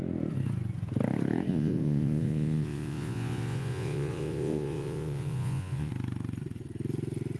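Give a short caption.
Honda CRF110 pit bike's small single-cylinder four-stroke engine running under throttle as it is ridden, its pitch rising and falling several times with the throttle.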